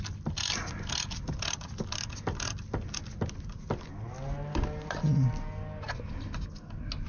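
Hand ratchet clicking in short strokes, about two clicks a second, as it backs out the small screws holding an ABS control module to its hydraulic unit. A brief sliding pitched sound comes about four seconds in.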